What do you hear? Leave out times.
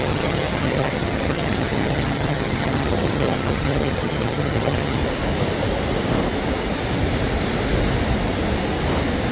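Small surf breaking and washing up a sandy beach in a steady hiss, with wind rumbling on the microphone.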